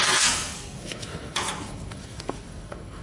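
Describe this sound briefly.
Half-set body filler on a car fender being cut back by hand with an abrasive block.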